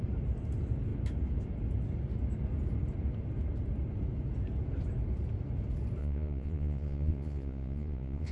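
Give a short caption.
Cabin noise inside an IRYO Frecciarossa 1000 high-speed train running at speed, around 300 km/h: a steady low rumble.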